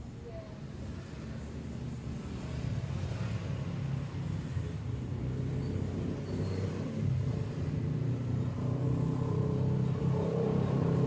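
A motor vehicle's engine running close by, a steady low hum that grows steadily louder.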